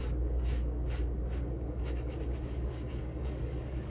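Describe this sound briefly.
Graphite pencil sketching on paper: irregular short scratchy strokes, over a steady low hum.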